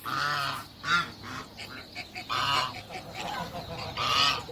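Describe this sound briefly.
Geese honking: many short, repeated calls from several birds, overlapping at times.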